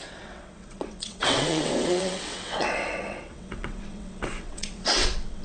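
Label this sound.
breathing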